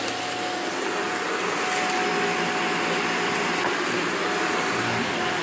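Shark vacuum cleaner running steadily with a steady whine as its floor head sucks up wood-shaving pet bedding, with one sharp click about three and a half seconds in.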